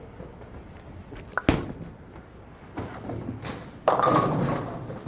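Bowling ball released onto the wooden lane with a sharp thud, then a clatter of tenpins being struck about two and a half seconds later.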